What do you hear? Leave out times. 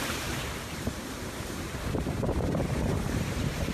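Sea waves washing in.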